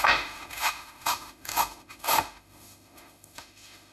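Printed paper being torn by hand along its edge: about five short rips roughly half a second apart, the first the loudest, then a few faint handling clicks.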